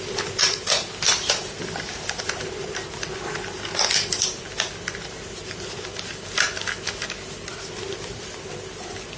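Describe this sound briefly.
T6 Torx screwdriver backing a mounting screw out of the side of a 2.5-inch laptop hard drive, with the drive handled in the hand: light irregular clicks and ticks.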